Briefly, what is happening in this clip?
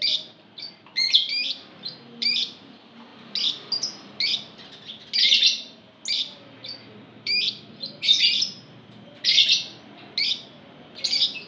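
A flock of Fischer's lovebirds calling.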